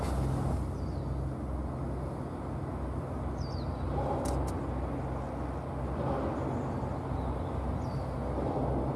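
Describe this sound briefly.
Low, steady rumble of a Japan Coast Guard patrol vessel's engines as it passes across the water.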